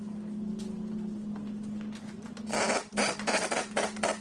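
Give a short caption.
Rapid, uneven metallic clicking of a hand ratchet running lug nuts onto a wheel hub.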